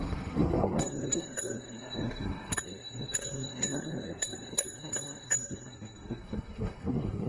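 Bicycle bell rung again and again, about a dozen quick dings in short runs over a few seconds, each ringing on briefly, to warn pedestrians walking in the cyclist's path.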